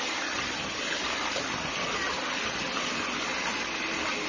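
Electric hand mixer running steadily, its beaters whisking a thin batter in a bowl.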